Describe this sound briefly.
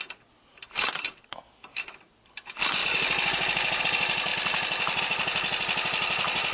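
Ryobi (MTD) 29cc four-stroke string-trimmer engine fitted with a wooden propeller, hand-flipped with a few clicks and short bursts.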